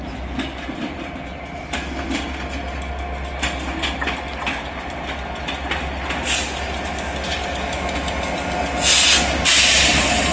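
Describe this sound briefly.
A train moving through a station, its wheels clicking over the rail joints over a steady rumble.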